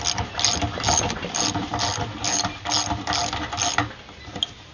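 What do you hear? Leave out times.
Socket ratchet wrench clicking as it is swung to run a nylon insert lock nut onto a stainless steel hex cap screw held in a vise.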